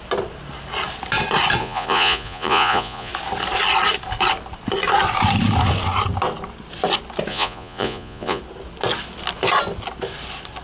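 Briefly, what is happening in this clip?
A spatula scraping and knocking against a wok as crickets are stir-fried in a thick dark sauce, over a sizzle. Frequent clacks run throughout.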